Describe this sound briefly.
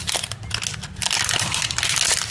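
Metallised plastic chocolate-bar wrapper crinkling and tearing as it is slit open with a knife and peeled off the bar.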